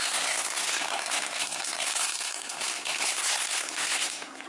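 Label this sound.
plastic bag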